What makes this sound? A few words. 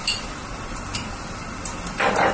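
kitchen utensils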